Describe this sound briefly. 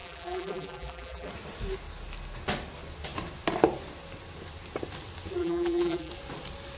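Onion, green pepper and tuna frying gently in oil in a non-stick pan, a soft steady sizzle.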